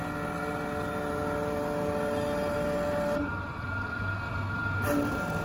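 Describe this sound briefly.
WS-L1530A CNC wood lathe running and cutting: a steady machine whine of several held tones over the hiss of the cutters taking wood off the spinning blank.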